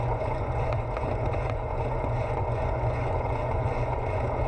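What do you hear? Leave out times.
Steady wind rumble buffeting a handlebar-mounted GoPro Hero 4's microphone on a moving bicycle, mixed with tyre and road noise, with a few light clicks from bumps.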